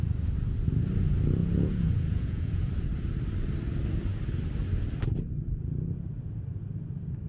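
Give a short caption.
Outdoor street ambience.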